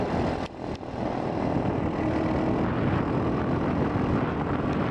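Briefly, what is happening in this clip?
X18 super pocket bike's small two-stroke engine running under way.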